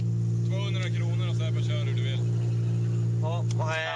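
Steady, even drone of a car's engine heard inside the cabin while the car is moving, with no revving, under voices talking. The drone stops suddenly at the very end.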